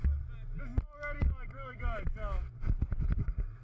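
Snowmobile engine idling with a steady low hum, under people talking and a series of sharp knocks and bumps close to the microphone; the knocks and voices stop shortly before the end, leaving the idle.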